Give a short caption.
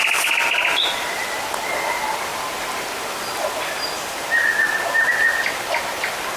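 Small songbirds singing in a garden: scattered short chirps and calls.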